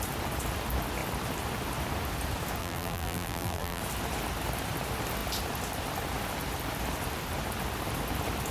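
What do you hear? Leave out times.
Steady rain: an even, dense hiss with faint scattered ticks of drops.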